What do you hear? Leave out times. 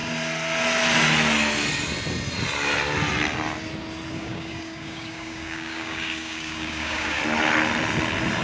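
Gaui X5 radio-controlled helicopter flying aerobatics, its 1.2 m rotor spinning at about 2,500 RPM.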